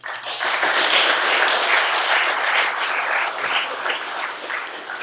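Audience applauding, starting just after the opening and thinning out toward the end.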